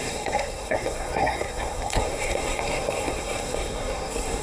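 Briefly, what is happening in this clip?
Sounds of reeling in a hooked smallmouth bass.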